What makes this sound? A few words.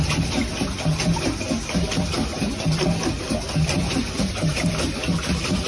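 pedal boat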